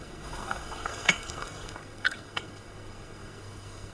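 Tea being poured into a cup for a second or two, with two light clinks against the cup.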